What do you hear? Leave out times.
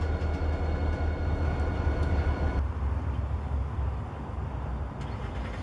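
A string of CSX diesel-electric locomotives rolls close past, pulling tank cars, with a heavy low engine rumble.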